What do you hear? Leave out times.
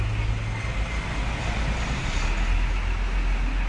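A low steady rumble.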